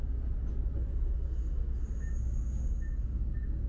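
A moving train's steady running rumble heard from inside the carriage, with a faint high whine for about a second midway.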